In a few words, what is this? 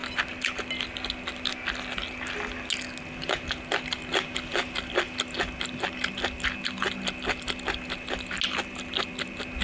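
chewing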